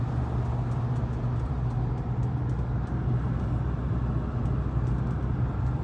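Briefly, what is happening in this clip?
Cabin noise inside a Mahindra Scorpio Classic S11 cruising at about 60 km/h in fourth gear on all-terrain tyres: a steady low drone of the diesel engine with tyre and road noise. A light rattle comes from the roof, heard as faint ticks over the drone.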